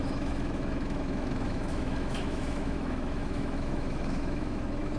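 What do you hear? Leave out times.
Scania OmniCity bus with a broken differential driving along: the differential's whine rises and falls in pitch with road speed over the low rumble of the Scania DC9 diesel engine.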